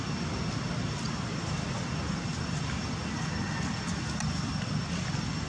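Steady low outdoor rumble with a faint high steady tone over it, and one sharp click about four seconds in.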